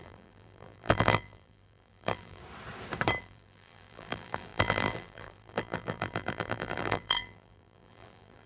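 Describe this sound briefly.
Scattered knocks, clicks and light clinks in a small room.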